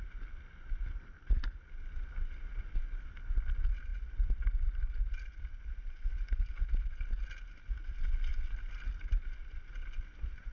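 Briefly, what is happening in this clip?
Wind buffeting an action camera's microphone during a fast mountain-bike descent on a rough dirt track, with frequent knocks and rattles from the bike over bumps.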